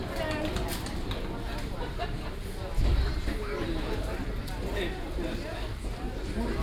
Berlin, Westend, Zentraler Omnibusbahnhof Berlin - waiting hall
ambience of the crowded waiting hall of ZOB. People of many nationalities getting their tickets, checking in, waiting for their bus to arrive or maybe just sitting there having nowhere to go on this frosty evening.
Berlin, Germany, December 2014